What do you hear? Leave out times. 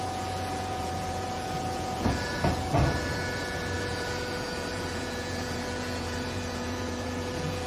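Hydraulic pump unit of a vertical used-clothes baler running with a steady hum, while its ram presses down on the clothes.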